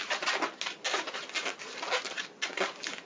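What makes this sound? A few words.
balloon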